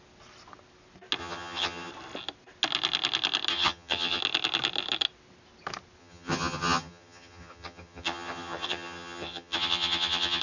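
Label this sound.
clicking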